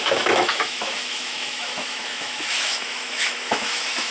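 Water boiling and sizzling on a hot electric griddle at about 146 °C, well above water's boiling point. A burst of loud crackles and spits comes in the first second, then a steady faint hiss with a few pops later on.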